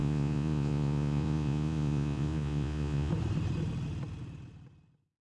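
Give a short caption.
Motorcycle engine running at a steady cruising speed, its low drone holding an even pitch without revving.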